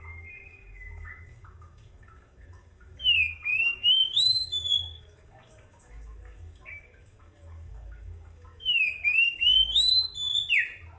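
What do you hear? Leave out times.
Oriental magpie-robin singing.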